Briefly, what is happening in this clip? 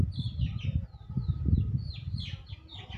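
Small birds chirping repeatedly.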